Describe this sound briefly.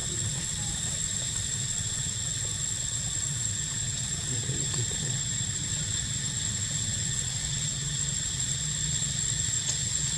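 A steady, high-pitched insect chorus keeps up an unbroken shrill drone over a low, steady rumble.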